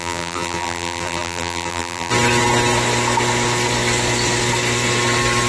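Steady low electrical hum, with a few faint ticks of water.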